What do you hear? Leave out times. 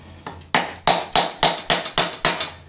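Repeated sharp hammer taps on the partly unscrewed bottom bolts of a RockShox Bluto fork's lower legs, in irregular runs of several strikes, shocking the bolts loose so the lower legs can come off.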